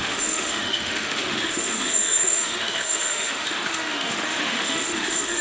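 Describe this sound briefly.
Miniature railway train running along the track, a steady rumble of its wheels on the rails with a faint high whine that comes and goes.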